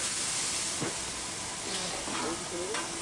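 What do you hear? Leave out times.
Meat frying on a hot flat-top griddle.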